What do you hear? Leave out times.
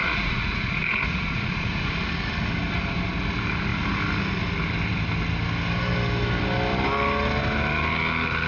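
Quad bike (ATV) engines running, heard from a camera mounted on one of the quads: a steady engine drone.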